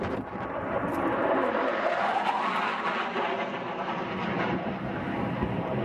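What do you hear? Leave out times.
Hawker Hunter jet flying a fast, low pass and pulling up into a climb.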